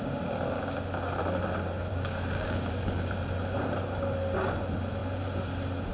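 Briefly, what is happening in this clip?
Volvo crawler excavator's diesel engine running steadily under work, with a faint whine that comes and goes.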